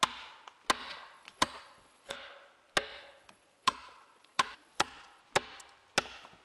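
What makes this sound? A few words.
wood chopping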